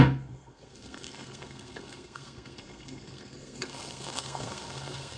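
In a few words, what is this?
kitchen prep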